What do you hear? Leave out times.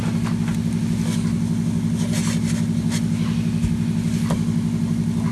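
A steady low mechanical hum with a fast, even flutter, from a small motor or fan. Faint soft ticks from the paintbrush touching the watercolour paper come now and then.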